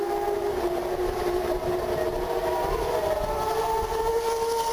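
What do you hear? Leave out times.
Turismo Carretera race cars' engines running at high revs, a sustained multi-note wail whose pitch slowly shifts as several cars change speed.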